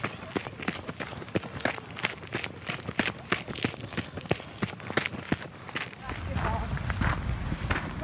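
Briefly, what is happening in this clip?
Footsteps of a hiker walking uphill on a dirt and rock trail: a steady run of short scuffs and steps.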